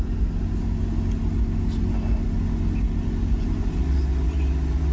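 Loud, steady deep rumble inside a vehicle's cab, growing stronger about four seconds in.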